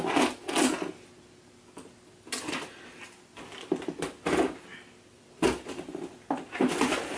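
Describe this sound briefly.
Scissors cutting the packing tape on a cardboard shipping box to open it, in a run of short, irregular scraping and tearing bursts.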